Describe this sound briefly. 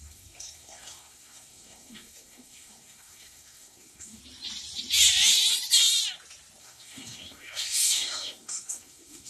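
Two kittens wrestling.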